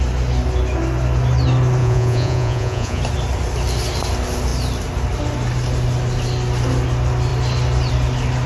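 A steady low hum with faint, short bird chirps now and then, and a single faint click about halfway through.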